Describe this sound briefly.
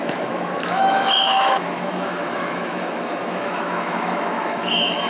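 Indoor arena sound of a children's soccer game.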